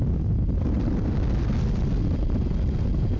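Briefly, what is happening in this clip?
Heavy wind rush buffeting the microphone in the airstream at the open door of a small skydiving plane in flight, a loud dense rumble throughout.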